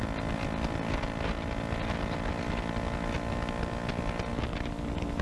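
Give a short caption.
Yamaha YZF-R125's 125 cc single-cylinder four-stroke engine running at steady cruising revs.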